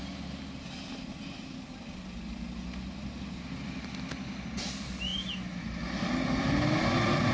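Euro 4 Hino dump truck's diesel engine running at low speed on a dirt road, growing louder from about five and a half seconds in as the truck approaches. A short sharp click about four and a half seconds in.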